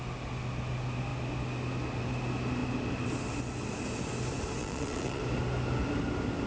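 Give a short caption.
KTM ETS electric express train pulling out along the platform.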